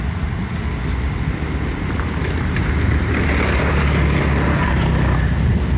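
Steady outdoor background rumble, without speech, that swells for two or three seconds midway and then fades back.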